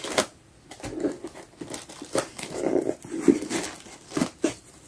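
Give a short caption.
Packing tape being peeled and torn off a cardboard box, with hands rubbing and tapping the cardboard.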